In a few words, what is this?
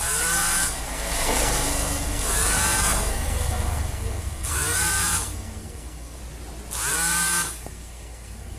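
electric motor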